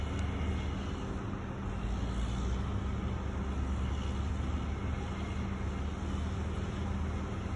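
Skid steer's diesel engine running steadily as the machine drives, a constant low drone.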